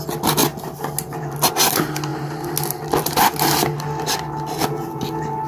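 A cardboard trading-card hanger box being handled and opened: wrapping and cardboard scratching and tearing in a string of short clicks and scrapes, the sharpest about two and a half and nearly three seconds in, over a faint steady hum.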